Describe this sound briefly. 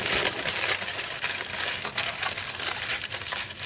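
Aluminium foil crinkling and crackling as it is folded and wrapped around food.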